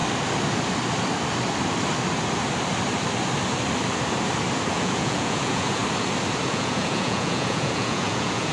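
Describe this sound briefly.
Waterfall pouring into a rocky pool.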